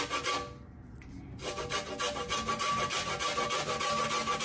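Lemon being zested on a stainless steel box grater: quick rasping strokes, several a second, with a pause of about a second near the start before the strokes resume.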